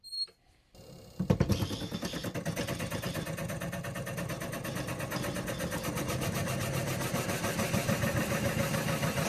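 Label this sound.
wood lathe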